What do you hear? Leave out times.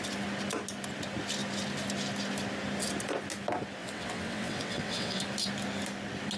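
Scattered small metal clicks and knocks as a T-handle hex key undoes the bolts holding the reed cage on an IAME KA100 kart engine, with the loose bolts and parts set down on a steel workbench.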